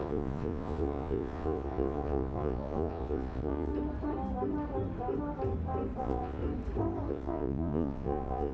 Zwei Strassenmusiker am Eingang zur U-Bahnhaltestelle Eberswalder Straße